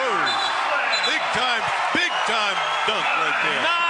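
Basketball arena crowd cheering for a fast-break dunk, with a TV play-by-play announcer's raised voice running over it.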